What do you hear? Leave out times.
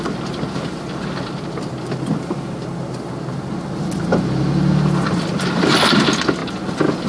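Jeep engine running at crawling speed, heard from inside the cab, with scattered knocks and rattles as it works over rock.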